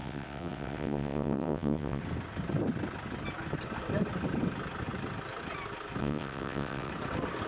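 A vehicle's engine running at idle.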